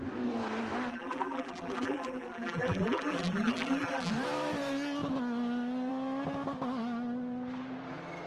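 Rally car engine driven hard on a tarmac stage, its note held high and dipping and climbing again several times with gear changes and throttle lifts, then falling away near the end.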